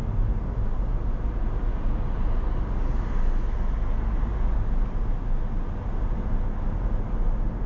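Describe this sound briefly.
A car driving along a road: a steady low rumble of road and engine noise.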